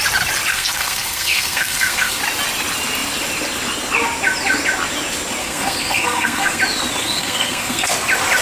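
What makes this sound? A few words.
stream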